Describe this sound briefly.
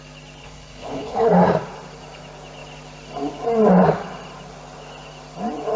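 Lion roaring in a bout.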